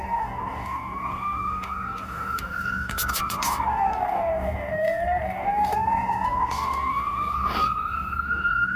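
Emergency vehicle siren wailing: the pitch climbs slowly for several seconds, then drops quickly, twice, over a low steady rumble. A few sharp clicks come about three seconds in.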